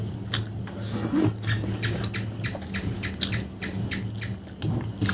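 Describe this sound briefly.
Crickets trill steadily in the background over a low hum. Close, sharp clicks and smacks come from eating rice and fish curry by hand: fingers mixing food on the plate and chewing.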